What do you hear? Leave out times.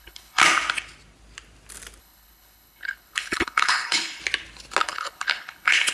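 Thin plastic containers handled and squeezed open by hand: irregular crinkling and crackling with sharp clicks.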